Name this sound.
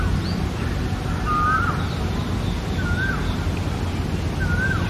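bird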